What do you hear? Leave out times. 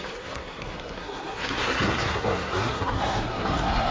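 Sur-Ron electric dirt bike being ridden off-road: its motor whine rises and falls with the throttle over the rumble of wind buffeting the microphone.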